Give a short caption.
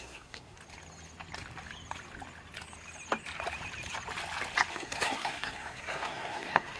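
Shallow muddy water splashing and sloshing in uneven spells as hands grope through the mud for fish, with scattered sharp clicks and slaps.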